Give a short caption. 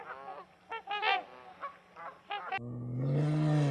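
Honking bird calls, a quick run of short honks.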